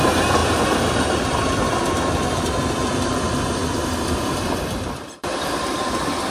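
Crawler bulldozer running steadily, its diesel engine with the clatter of steel tracks. The sound drops out for a moment just before five and a half seconds in, then carries on a little quieter.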